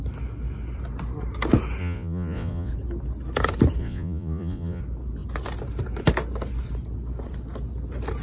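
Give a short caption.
Picture frames knocking against one another as they are flipped forward one at a time in a box.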